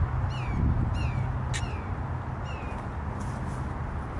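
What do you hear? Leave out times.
A bird calling.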